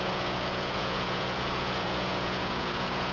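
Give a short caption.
Continental 4A032 four-cylinder air-cooled engine running loud and steady while turning an airboat propeller.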